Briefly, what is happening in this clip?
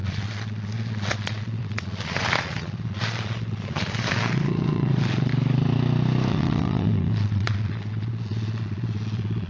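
Pitster Pro pit bike's small single-cylinder four-stroke engine, built up with a big bore, race head and race cams, revving up and down over and over as it is ridden. It drops back toward idle a few times between bursts of throttle.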